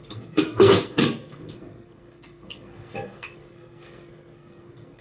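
Aluminium pressure cooker lid clanking and clicking into place as it is twisted shut and locked, a few sharp metallic knocks about half a second in. A few faint ticks and a faint steady hum follow.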